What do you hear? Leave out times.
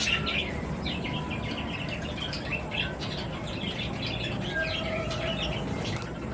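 Captive budgerigars and cockatiels chattering and chirping together in an aviary, a dense stream of short calls and warbles broken by sharper squawks, busier in spells.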